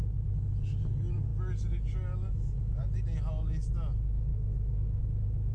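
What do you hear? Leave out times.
Steady low engine and road rumble inside a moving vehicle's cab as it rolls slowly over a rough lot.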